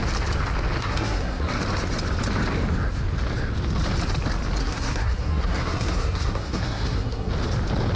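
Downhill mountain bike riding a dirt trail: a steady heavy rumble of wind buffeting the microphone over tyre roll noise, with frequent small clatters from the bike.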